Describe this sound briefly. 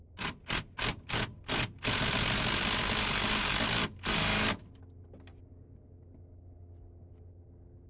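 A power tool worked on a fastener in short trigger blips.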